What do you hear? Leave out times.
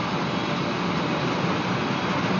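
Freight train of open high-sided goods wagons rolling past: steady wheel-on-rail noise that grows slowly louder.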